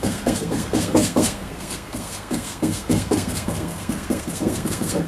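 Stiff, short-cut bristle brush working epoxy resin in on a fibreglass boat: a quick run of short scrubbing strokes, a few a second, growing fainter toward the end.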